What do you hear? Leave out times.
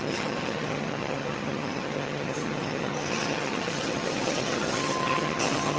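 Shot blasting machine running with a steady, dense mechanical noise.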